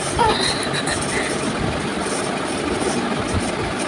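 Steady background rumble and hum with no clear source, with one short, faint falling vocal sound about half a second in.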